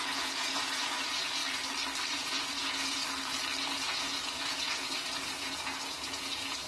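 Toilet flushing: a loud rush of water through the bowl, slowly tapering off. A low steady hum under the rush fades out about halfway through.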